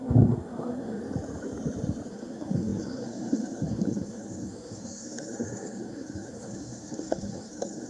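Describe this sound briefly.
Muffled sloshing and gurgling of water around a camera held underwater, in uneven surges, with a faint crackle of tiny clicks throughout.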